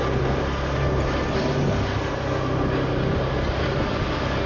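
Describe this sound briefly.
Motorcycle engine running steadily while riding, with a constant low hum and road and wind noise.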